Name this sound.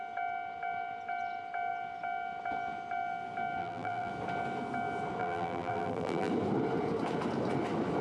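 train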